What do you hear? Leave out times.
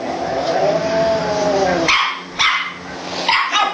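A pet animal vocalising.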